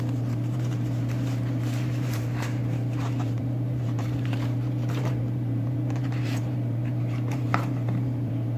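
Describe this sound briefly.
Handling sounds of unboxing a watch: a cardboard watch box opened and white tissue wrapping rustled off a stainless-steel bracelet watch, heard as scattered light clicks and rustles over a steady low hum.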